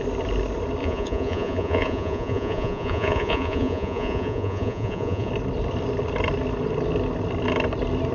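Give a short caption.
Bicycle rolling over pavement, heard from a camera mounted on the bike: a steady rolling noise with scattered sharp knocks and clicks.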